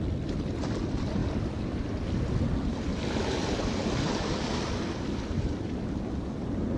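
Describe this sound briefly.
Wind buffeting the microphone over waves washing against jetty rocks.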